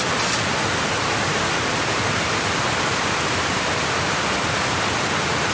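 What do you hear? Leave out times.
Steady rain falling, a continuous hiss with a few sharp ticks of drops.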